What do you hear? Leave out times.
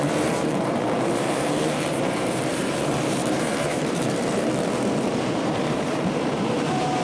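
A pack of 150cc four-stroke underbone race motorcycles running hard, many engine notes overlapping and wavering in pitch as they rev.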